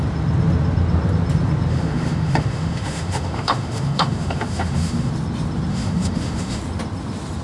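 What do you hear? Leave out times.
Handling noise as a fuel line's push-on fitting is worked off a canister fuel filter.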